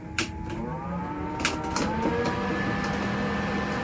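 Small electric fan on a homemade styrofoam-box air cooler speeding up after a few clicks at its controls. Its motor hum rises in pitch over about two seconds, then settles into a steady whine.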